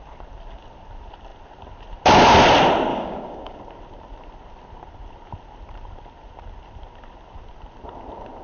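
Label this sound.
bang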